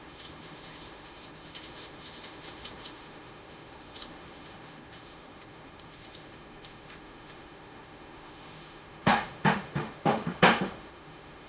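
Sauce dribbling from a bottle onto raw chicken breasts, heard as faint wet dripping and small clicks. About nine and a half seconds in, a quick run of five or six loud knocks or rattles.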